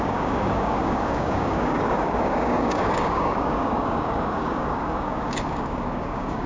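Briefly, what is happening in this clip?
Road traffic.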